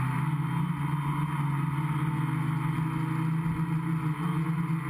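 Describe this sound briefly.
Gaui 500X quadcopter's electric motors and propellers buzzing steadily up close, the pitch wavering slightly as the quad flies.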